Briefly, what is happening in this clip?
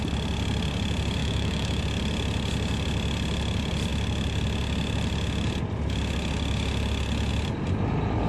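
A 2007 MCI D4500CL coach's Caterpillar C13 diesel heard from inside the cabin.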